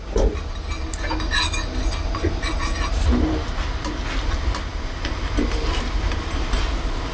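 A small aluminium pan of soba dashi being stirred as it thickens with starch slurry over a gas burner: scattered light scrapes and clinks against the pan over a steady low rumble.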